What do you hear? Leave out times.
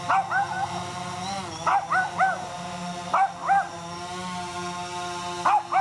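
Bichon Frise barking in short clusters of one to three barks, again and again, over the steady hum of a DJI Phantom 4 quadcopter's propellers, whose pitch shifts slightly as the drone moves.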